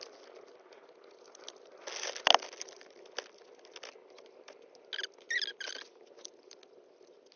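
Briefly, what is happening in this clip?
Plastic food bag and container crinkling and clicking as they are handled, with small crunches and cracks as an egg's shell is cracked and peeled.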